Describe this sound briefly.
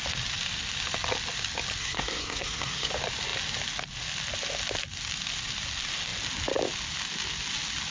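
Meat and chopped onion sizzling in a hinged sandwich-toaster pan over a gas camping stove, with a plastic spatula clicking and scraping as the food is stirred.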